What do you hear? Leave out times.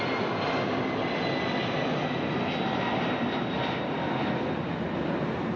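Takeoff noise of a Boeing 767-231's Pratt & Whitney JT9D-7R4D turbofans.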